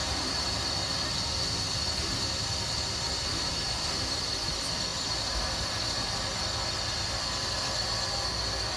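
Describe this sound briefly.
Idling Frisco 1630, a 2-10-0 Decapod steam locomotive, standing still: a continuous hiss of steam with a steady high-pitched whine over it.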